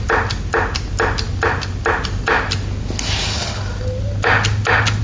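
Rocker arm on a small block Chevy 350 cylinder head being rocked back and forth by hand, clacking sharply about twice a second, with a pause of about two seconds midway. It has more play than it should, a sign of loose valvetrain lash.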